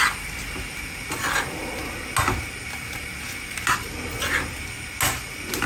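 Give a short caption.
A spoon stirring shrimp and mussels in a frying pan.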